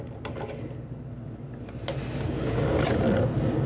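Plastic coupling nut being unthreaded from a toilet fill valve's shank, with a few light clicks. In the second half, leftover tank water dribbles out of the opened connection onto a towel, a soft splashing that grows slightly louder.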